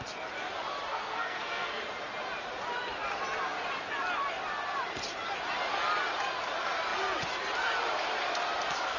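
Arena crowd noise: many voices shouting and calling at once in a steady din, with a few sharp thumps near the start and about four and a half seconds in.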